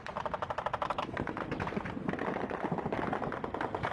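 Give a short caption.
Sustained automatic gunfire: rapid shots in long bursts.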